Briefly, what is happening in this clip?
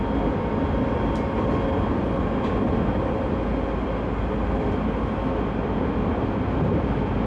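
JR 209 series 2100-subseries electric multiple unit running along the track: a steady rumble of wheels on rails with faint steady tones and an occasional sharp click.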